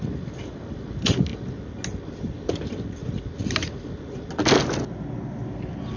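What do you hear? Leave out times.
Irregular sharp metallic clinks and knocks of hand tools working on a boat deck, pulling up teak and backing out old screws.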